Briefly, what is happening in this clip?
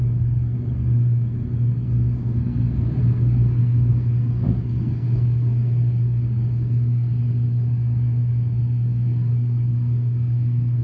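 ATR 42-600 turboprop's Pratt & Whitney PW127 engines and propellers at takeoff power, heard from the cabin beside the engine. A loud, steady, deep propeller drone with rumble carries on through the takeoff roll and into the climb.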